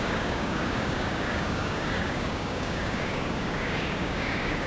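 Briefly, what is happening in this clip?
Stormy sea.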